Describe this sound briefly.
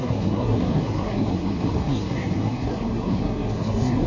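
Road and engine noise of a moving car, heard from inside the cabin: a steady low rumble of tyres and engine.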